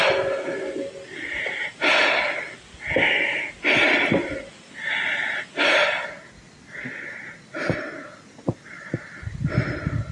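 A person breathing heavily, in and out about once every two seconds, growing softer in the last few seconds.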